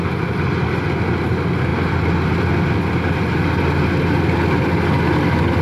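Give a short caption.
Tracked rice combine harvester, its engine and threshing machinery running steadily as it works through the field.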